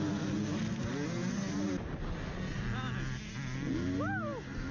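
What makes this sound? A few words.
dirt bike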